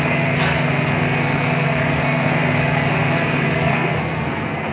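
Diesel engine of a Hitachi hydraulic excavator running steadily, a low even drone that drops in level and changes note about four seconds in, as if throttled back.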